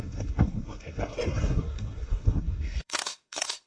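Wind rumbling on the microphone with people talking in the background. About three seconds in, the sound drops out and two short bursts of hiss follow, with silence between them.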